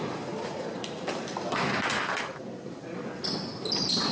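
A basketball thumping on the rim and bouncing on the gym floor during free throws, then sneakers squeaking on the court near the end as players move for the rebound.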